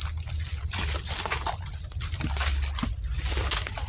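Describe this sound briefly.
A steady, high-pitched insect drone, crickets or cicadas, over scattered snaps and rustles of twigs and leaves as people push on foot through forest undergrowth.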